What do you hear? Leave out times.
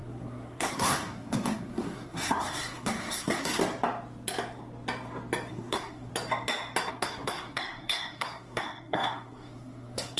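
A metal spoon clinking and scraping against a glass mixing bowl as flour is spooned out and scraped into a stand mixer's steel bowl.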